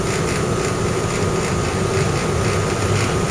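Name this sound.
mechanical hum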